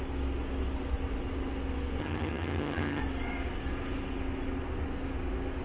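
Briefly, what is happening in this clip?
An engine running steadily.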